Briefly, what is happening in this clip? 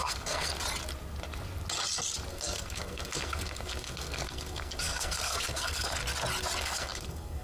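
Wire whisk beating thick cucumber relish in a stainless steel pot, its wires rapidly scraping and clattering against the metal.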